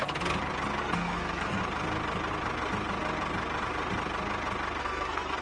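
Tractor engine running steadily with a fast, even low chugging.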